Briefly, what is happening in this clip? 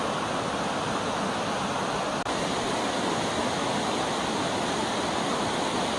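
Mountain stream rushing over rocks in small cascades.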